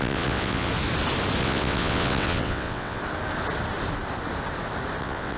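Steady rush of air over the onboard camera's microphone of an RC plane in flight, with a faint steady hum from its electric motor and propeller.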